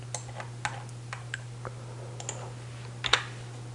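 Computer keyboard and mouse being clicked while a new size value is entered: a scattered run of light, irregular clicks, with one louder click about three seconds in, over a faint steady hum.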